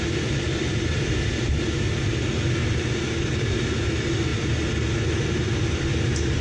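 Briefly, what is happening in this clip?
Steady hum of a hydronic snowmelt system's boiler room in operation: Munchkin gas boilers firing and circulator pumps running.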